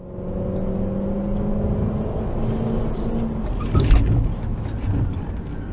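Car engine and road noise heard from inside a moving car, a steady drone with the engine's pitch shifting a little. A sharp thump about three and a half seconds in.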